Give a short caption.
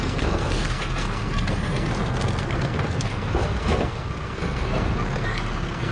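Automated side-loader garbage truck running as its hydraulic arm lifts and tips wheeled trash carts into the hopper.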